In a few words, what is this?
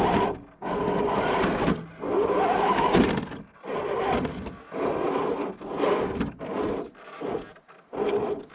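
RC car motor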